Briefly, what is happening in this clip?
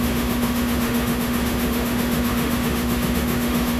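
Brastemp 14 kg top-load washing machine spinning its basket with an unbalanced load of rugs and floor cloths, running with a steady hum.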